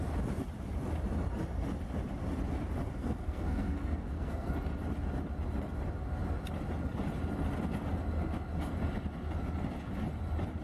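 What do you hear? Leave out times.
A light-engine consist of two GE C40-8 and two EMD GP40-2LW diesel-electric locomotives passing close by, diesel engines running and wheels rolling on the rails.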